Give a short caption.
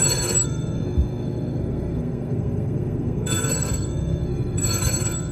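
An old rotary desk telephone's bell ringing in a double-ring cadence.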